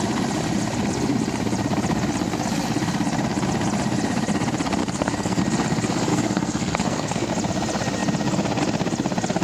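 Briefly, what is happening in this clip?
Military transport helicopter hovering low, its rotor chop and engine noise running steadily and loudly, with a thin steady high tone over it.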